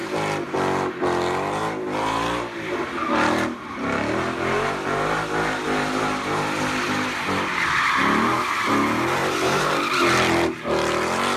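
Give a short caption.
Car engine revving hard, rising and falling over and over, as its rear tyres spin and squeal through sideshow donuts. The revs keep cutting out for a moment and coming back.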